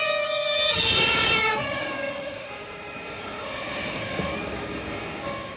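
Two-tone siren of a MAN aerial platform fire truck on an emergency run, alternating between a high and a low tone. About one and a half seconds in, the siren's pitch drops and it turns quieter as the truck passes and drives away, under the truck's road noise. It cuts off abruptly just before the end.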